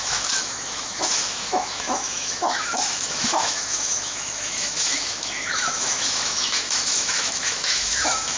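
Birds calling: short clucks and chirps, some falling in pitch.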